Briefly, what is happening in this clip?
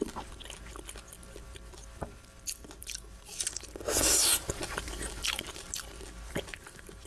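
Close-miked eating of white dragon fruit.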